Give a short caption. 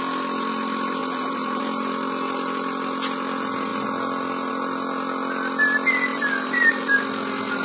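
Small electric bottle-filling machine running with a steady hum, its pump drawing wine through the tubes into a glass bottle.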